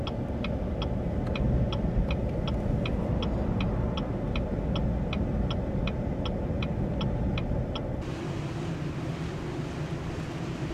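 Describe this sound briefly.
Strong wind in a dust storm rumbling steadily on the microphone.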